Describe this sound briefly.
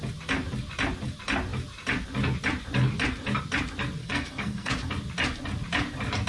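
Hydraulic floor jack being pumped to lift the front of a car.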